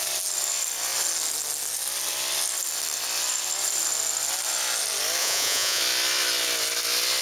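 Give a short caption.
String trimmer running continuously, its whine rising and falling as the revs change.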